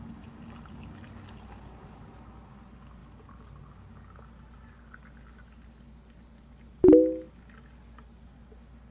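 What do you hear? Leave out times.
Water poured from a small saucepan into a ceramic mug, a steady pour.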